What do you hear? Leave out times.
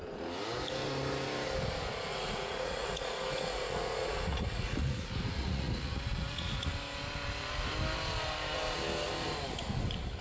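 A small engine running and revving up and down in sweeps, with wind buffeting the microphone.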